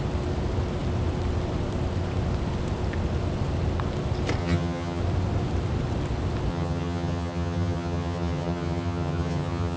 Muhlenberg College Hillel, West Chew Street, Allentown, PA, USA - Muhlenberg College Prosser Entrance
Recorded at the entrance to a Freshman dorm building, it was raining.
2 December, 20:30